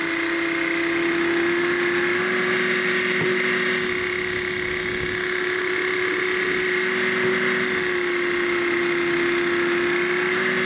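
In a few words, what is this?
belt sharpener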